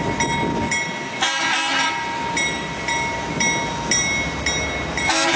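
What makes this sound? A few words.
locomotive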